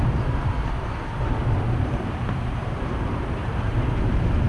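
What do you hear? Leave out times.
Steady road and traffic noise of a car driving through city traffic, heard through a car-mounted camera's microphone. A heavy, uneven low wind noise on the microphone sits under it.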